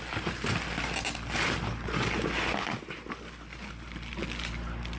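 Cardboard box flaps scraping and plastic wrapping crinkling as a plastic-wrapped lampshade is worked out of its box: a run of short rustles over the first three seconds, then quieter handling.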